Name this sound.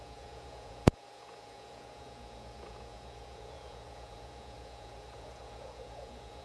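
hum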